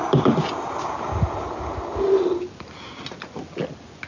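A man breathing out long and heavy after downing a vodka shot, with two quick clicks about a third of a second in and a short low hum near the end of the breath.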